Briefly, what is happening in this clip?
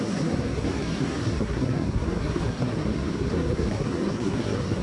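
A group of sport motorcycles riding together, their engines running steadily, heavily mixed with wind buffeting on the microphone.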